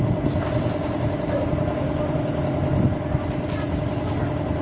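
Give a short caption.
Steady background hum of a running engine or motor.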